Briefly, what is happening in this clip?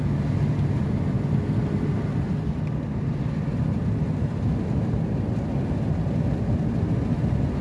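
A car driving, heard from inside the cabin: engine and tyre noise as the car pulls away and speeds up onto the highway.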